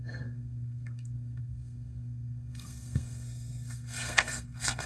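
Paper rustling and clicks from a picture book's pages being handled and turned, with a few sharp rustles about four seconds in, over a steady low hum.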